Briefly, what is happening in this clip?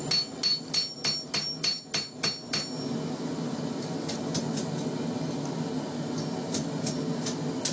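Forging hammer striking red-hot XC75 carbon steel on an anvil, bending the knife's handle over the horn.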